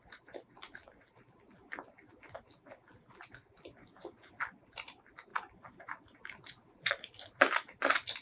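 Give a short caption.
Close-miked eating: soft chewing and mouth clicks.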